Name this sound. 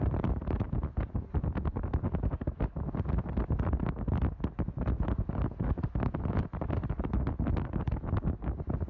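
wind noise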